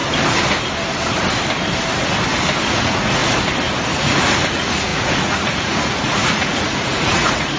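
Automatic paper bucket forming machines running: a steady mechanical clatter with a faint repeating beat about once a second, in step with the forming cycle.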